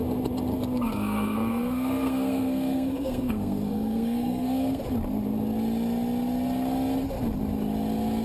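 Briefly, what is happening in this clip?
Race car engine heard from inside the cabin, accelerating hard through the gears.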